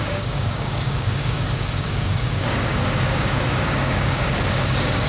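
Car and road noise heard from inside the cabin, steady and without words, growing louder and brighter about two and a half seconds in.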